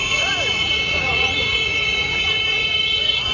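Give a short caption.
Many motorcycles riding past together, their engines running with rising and falling revs, horns held and tooting nonstop over a crowd shouting and cheering.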